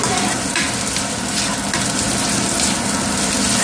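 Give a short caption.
Chopped onion and garlic sizzling in hot oil in a nonstick wok, with a spatula stirring and giving short clicks and taps against the pan.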